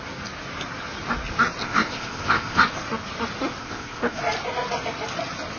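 Farmyard fowl calling: a string of short, sharp calls from about one and a half seconds in, then a quicker run of lower calls around five seconds.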